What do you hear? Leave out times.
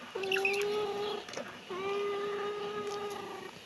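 Kitten meowing.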